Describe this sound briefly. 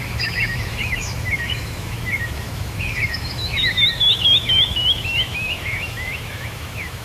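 Songbirds chirping and singing.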